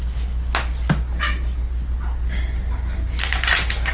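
Hands handling trading cards and the cardboard hobby box: a few light taps and scrapes, then a busier run of rustling and scuffing near the end as a hand reaches into the box. A steady low hum runs underneath.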